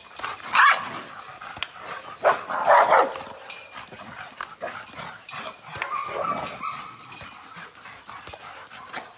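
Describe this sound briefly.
Several dogs barking and yelping in excited play.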